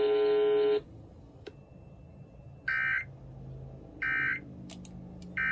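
Emergency Alert System end-of-message signal: three short bursts of warbling SAME data tones, about a second and a half apart, marking the end of the alert. A steady buzzing tone cuts off about a second in, before the bursts.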